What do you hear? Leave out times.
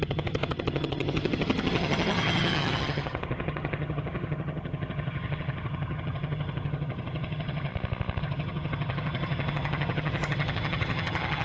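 Bell UH-1H Huey helicopter flying past, its two-bladed main rotor beating with a fast, heavy blade slap.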